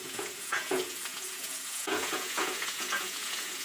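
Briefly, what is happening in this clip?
Matchstick-cut potatoes frying in hot oil in a kadai.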